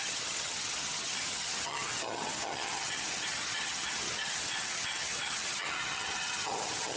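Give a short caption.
Oxy-fuel cutting torches on a CNC gantry cutter, hissing steadily as they burn through steel plate.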